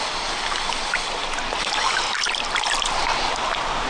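Shallow river water running, with light trickling and scattered small splashes and drips.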